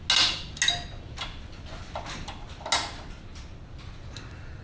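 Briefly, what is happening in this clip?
Sporadic sharp clicks and clinks of metal hand tools and parts being handled.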